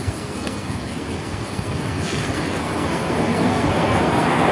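A road vehicle approaching, its sound growing steadily louder from about halfway through.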